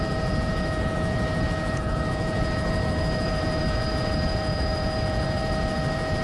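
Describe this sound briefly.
Helicopter running steadily.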